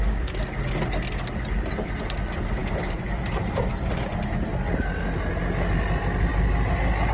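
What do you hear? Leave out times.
Turbocharged diesel V8 of an M1045A2 Humvee pulling away, heard from inside the cab.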